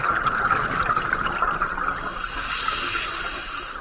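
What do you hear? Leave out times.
Scuba diver breathing through a regulator underwater.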